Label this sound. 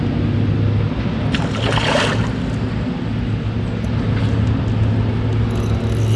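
fish splash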